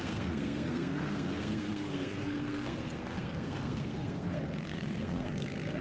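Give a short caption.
Several motocross dirt bikes racing on the track, their engines revving up and down as they power over the jumps, the pitches of several machines overlapping.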